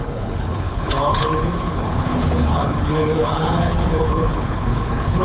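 Steady engine and road rumble of a car driving, heard from inside the cabin, with indistinct voices partly over it.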